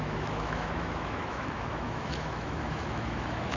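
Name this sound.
electric train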